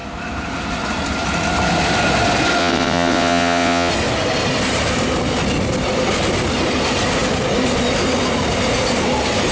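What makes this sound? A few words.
freight train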